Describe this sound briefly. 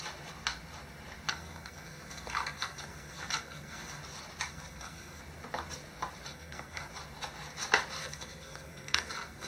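Hands handling small boxed accessories: scattered clicks, taps and short rustles of cardboard, paper sleeve and plastic.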